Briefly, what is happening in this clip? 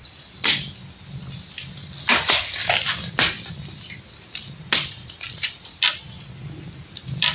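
Irregular sharp cracks and knocks, about eight in all and unevenly spaced, from hands working in dry bamboo litter and stems at the foot of a bamboo clump while a bamboo shoot is dug out.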